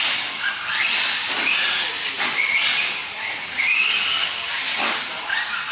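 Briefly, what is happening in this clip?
Electric RC short-course truck's Novak 7.5-turn brushless motor whining in repeated bursts of throttle.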